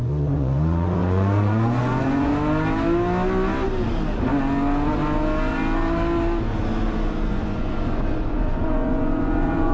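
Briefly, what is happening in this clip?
S54-swapped BMW E36 M3's straight-six heard from inside the cabin under hard acceleration.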